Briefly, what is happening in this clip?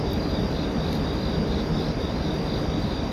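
Crickets chirping in a fast, even pulse, over a steady low rumble.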